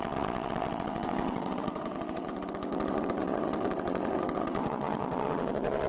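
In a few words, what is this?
chainsaw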